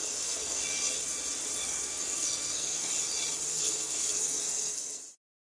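Rhino 800 portable band sawmill's blade cutting through a large log: a steady high-pitched hiss of sawing. It fades out abruptly and cuts to silence about four and a half seconds in.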